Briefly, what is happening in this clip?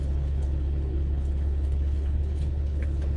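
Double-decker bus's diesel engine idling while the bus stands still, a steady low hum heard from inside the upper deck, with a few faint ticks.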